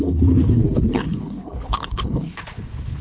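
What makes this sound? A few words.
underwater water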